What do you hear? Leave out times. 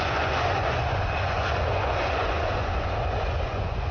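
Airbus A320 jet engines running at take-off power: a loud rumble and hiss with a steady high whine.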